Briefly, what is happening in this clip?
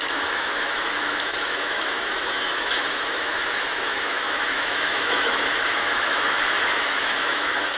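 A long drink from a bottle of malt liquor: faint gulps and a few small, sharp clicks from the bottle and mouth over a steady hiss.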